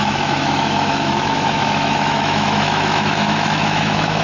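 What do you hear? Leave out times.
New Holland 5510 tractor's diesel engine running steadily under load, driving a rotavator as it churns through soil and crop residue.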